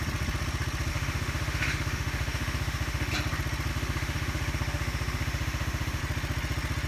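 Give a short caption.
Case IH tractor's diesel engine running steadily under load as it pulls a roller crimper through a tall standing cover crop.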